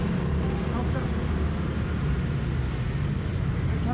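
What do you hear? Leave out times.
Street traffic: the engines of passing cars and motor scooters running in a steady low rumble.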